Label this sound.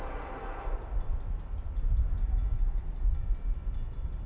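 train horn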